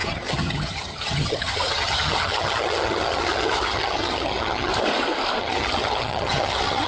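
Mountain bike rolling over loose river stones with scattered knocks and rattles, then from about one and a half seconds in its wheels cutting through a shallow stream with a steady, louder rush of splashing water.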